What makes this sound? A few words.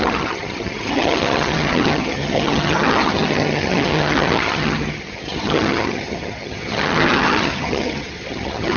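sea waves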